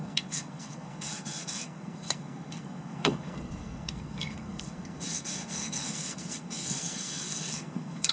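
Acetone cleaner sprayed through spray-paint caps in short hissing spurts to clear paint out of them, ending in a longer burst of about a second. A few light clicks of the plastic caps being handled.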